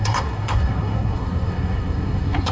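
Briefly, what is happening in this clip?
Wrenches clicking and clinking on the front wheel's axle nuts as they are tightened: irregular sharp metal clicks in small clusters, over a steady low hum.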